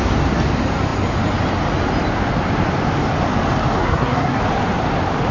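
Road traffic noise: steady engine and tyre sound as cars drive close past, a large SUV and a saloon among them.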